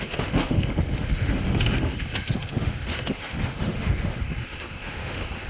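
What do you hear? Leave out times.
Giant Trance mountain bike riding fast down a dirt forest trail: tyres on dirt and roots with many knocks and rattles of the bike over bumps, and wind on the microphone.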